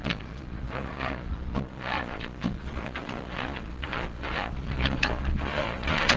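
Steady low rumble of wind on the microphone, over short repeated scrapes and rustles of rope being pulled through a lashing.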